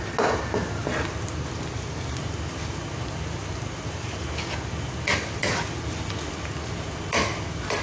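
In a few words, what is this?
stirring pan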